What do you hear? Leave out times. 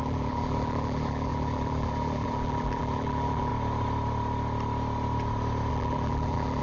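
Small outboard motor running steadily at cruising speed, driving an inflatable boat, its pitch holding even throughout.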